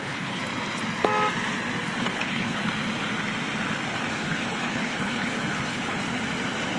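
Steady outdoor background noise, an even hiss with no clear source. A short, high, pitched tone sounds once about a second in.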